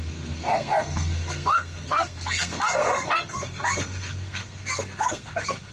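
Dogs yipping and barking: about a dozen short, high, bending yelps in irregular succession, over a steady low hum.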